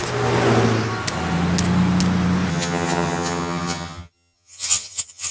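Street ambience of road traffic: a steady engine hum that swells and eases, with light regular ticks over it. It cuts off abruptly about four seconds in, then a run of sharp clicks and taps follows.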